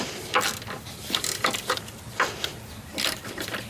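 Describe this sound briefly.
Ratchet wrench clicking in quick, uneven runs as the top mounting bolts of a semi truck's suspension air bag are tightened.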